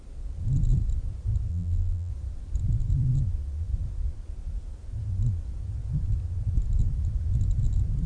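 Wind buffeting the microphone: a low rumble that swells and fades every second or two. Faint bursts of rapid, high chirring come and go over it.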